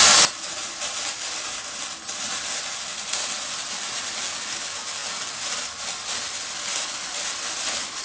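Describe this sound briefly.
A sparkler held to a candle flame catches and burns with a steady crackling fizz.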